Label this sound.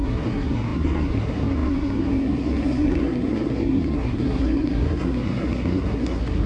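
motorcycle engine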